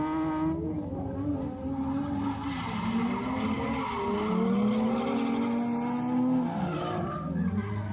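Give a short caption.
Drift cars sliding on the skid pad: engines revving up and down in pitch as the throttle is worked, with tyres squealing and skidding. The sound changes abruptly a few times.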